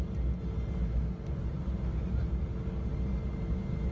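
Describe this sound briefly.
Jet airliner's engines at takeoff power, heard from inside the cabin during the takeoff roll: a loud, steady low rumble with a steady hum and a fainter high whine over it.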